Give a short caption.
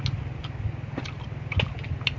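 Irregular small clicks and crackles of fried fish being picked apart with the fingers and eaten.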